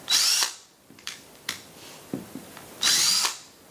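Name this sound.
cordless drill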